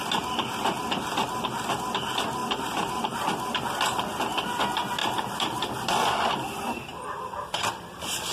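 Epson L380 ink-tank inkjet printer printing a page: the print head shuttles across with rapid clicking and ticking as the sheet feeds through. The busy clicking thins out near the end to a few separate clicks.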